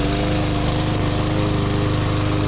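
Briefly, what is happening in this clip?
Small gasoline engine of a walk-behind push lawn mower running steadily while cutting tall grass and weeds.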